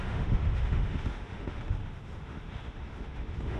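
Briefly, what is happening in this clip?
Gusting storm wind buffeting the microphone over a steady hiss of wind and rain.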